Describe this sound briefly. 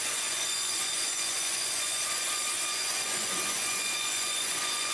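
Sawmill saw running steadily and cutting lengthwise through a squared log, taking a thin slab off one face, over a constant machine hum.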